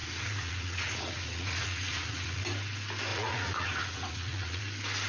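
Raw boneless chicken pieces sizzling in butter as they are stir-fried, with a spatula scraping and knocking against the frying pan now and then.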